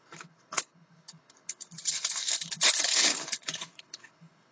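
Hockey trading cards handled and flipped through by hand: a few light clicks, then a dense, crisp clattering rustle of cards about two seconds in that lasts under two seconds.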